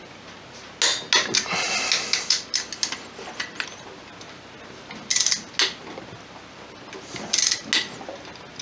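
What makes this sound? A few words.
ratchet wrench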